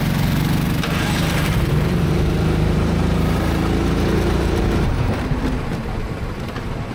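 Small petrol go-kart engine running, its pitch shifting as the throttle changes. The engine note drops away about four and a half seconds in.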